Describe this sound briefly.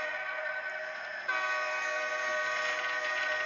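Diesel locomotive horn sound from a model train, a multi-note chord sounded in blasts.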